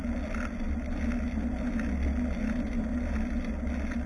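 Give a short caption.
Steady rumble of wind buffeting a bicycle-mounted action camera's microphone, mixed with tyre and road noise from riding.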